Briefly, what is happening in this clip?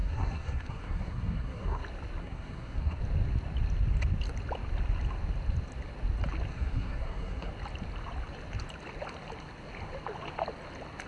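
Water lapping and dripping around a kayak as it moves along, with scattered small drips and knocks.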